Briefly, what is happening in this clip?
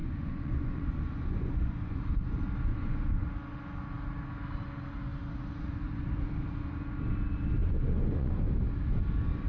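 Krone Big X 680 forage harvester chopping maize, its engine and cutterhead running under load with a steady hum, mixed with a tractor pulling a silage trailer alongside.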